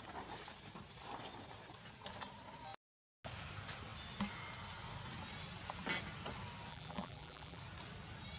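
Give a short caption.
A steady, high-pitched insect chorus drones on throughout.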